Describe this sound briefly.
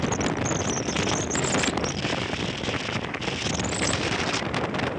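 Strong wind rushing over the microphone of a phone carried on a moving motorcycle, over the steady road and engine noise of the ride.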